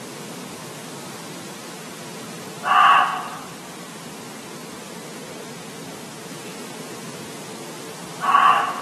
Just a deer barking